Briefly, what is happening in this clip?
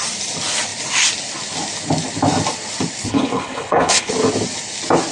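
A long, thin wooden rolling pin working a sheet of dough on a tabletop: irregular knocks and thuds as the pin is rolled, lifted and set down, with soft rubbing between them.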